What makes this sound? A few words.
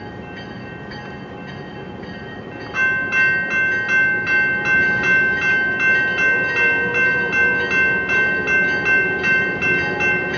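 crossing bell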